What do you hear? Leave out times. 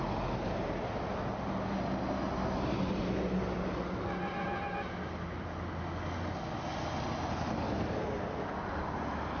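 Scania lorries driving past one after another on a wet road: diesel engines running and tyres hissing on the wet tarmac.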